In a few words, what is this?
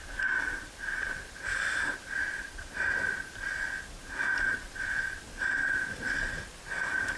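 breathing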